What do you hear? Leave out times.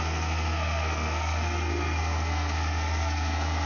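Diesel engine of a single-drum road roller running steadily as it rolls over a gravel road base: a loud, even low hum.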